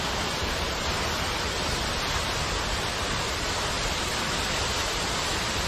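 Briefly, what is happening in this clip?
Waterfall water rushing in one steady, even, fairly loud stream of noise, with a deep low rumble beneath it.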